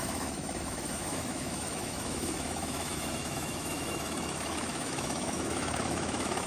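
UH-60 Black Hawk helicopter's rotor beating steadily along with its turbine engines as it climbs away from close over the ship's flight deck and passes overhead to one side.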